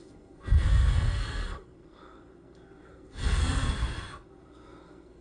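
Two heavy breaths right on the microphone, each about a second long and about three seconds apart.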